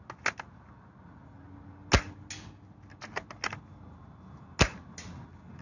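Tokyo Marui VSR-10 Pro Hunter spring-powered bolt-action airsoft rifle firing two shots about two and a half seconds apart, each a sharp crack of the heavy piston releasing. Clusters of quieter metallic clicks come between and around the shots as the bolt is worked to cock and chamber the next BB.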